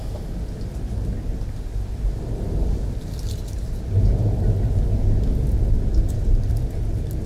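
A low, steady rumble, swelling a little about halfway through, with faint crackles from about three seconds in.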